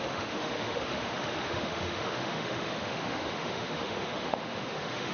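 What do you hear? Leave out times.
Mountain stream rushing steadily over rocks.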